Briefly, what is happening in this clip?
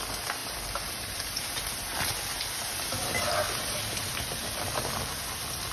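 Hot oil sizzling and crackling in a frying pan as batter-coated chicken kebabs are lifted out with a wire skimmer, with a few light clicks among the crackle.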